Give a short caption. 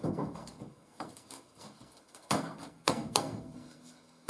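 Steel body hammer striking a welded-in sheet-metal patch panel against a dolly, shaping the patch's lip at the wheel arch.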